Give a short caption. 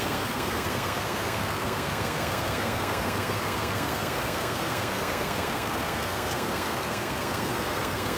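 Fast river water rushing over rocks in rapids, a steady even rush.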